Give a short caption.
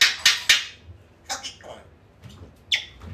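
African grey parrot whistling contact calls.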